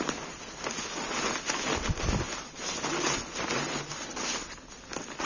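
Coated nylon shell of a goose-down mummy sleeping bag rustling and swishing as hands squeeze and turn it over, with a soft low thump about two seconds in.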